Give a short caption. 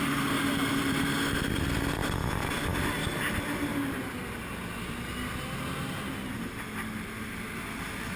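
Truck-mounted crane's engine running steadily.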